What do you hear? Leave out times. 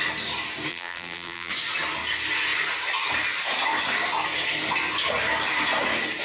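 Water running from a tap into a ceramic bathroom washbasin, with uneven splashing as hands are rinsed under the stream.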